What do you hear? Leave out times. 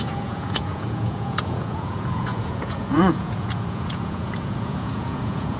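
Close-mic eating sounds of rice and chicken eaten by hand: chewing and lip smacks heard as scattered short clicks, over a steady low rumble.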